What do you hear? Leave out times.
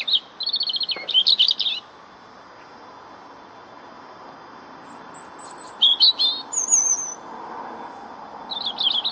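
European robin singing.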